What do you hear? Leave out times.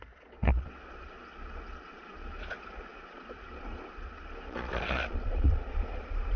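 Spearfisher duck-diving.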